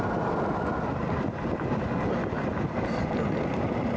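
Steady road and engine noise inside the cabin of a moving car.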